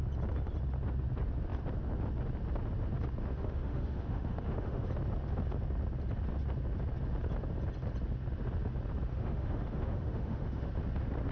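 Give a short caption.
KTM X-Bow open-cockpit race car at speed, heard from an onboard microphone: heavy wind buffeting on the microphone over engine and road noise, steady and loud.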